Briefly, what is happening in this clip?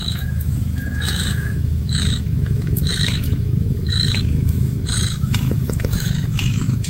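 Abyssinian mother cats purring steadily in a low, even rumble while nursing newborn kittens.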